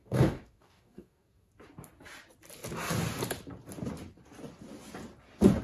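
Cardboard shipping boxes being lifted and moved: a knock about half a second in, scuffing and rustling of cardboard in the middle, and a louder thump near the end.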